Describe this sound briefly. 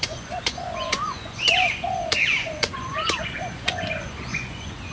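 Birds calling.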